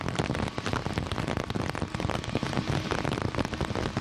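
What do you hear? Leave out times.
Heavy rain pattering steadily, a dense crackle of close drop impacts.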